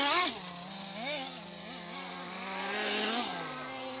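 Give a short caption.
Several small combustion-engined radio-controlled cars racing, their high-pitched engines rising and falling as they rev, overlapping one another.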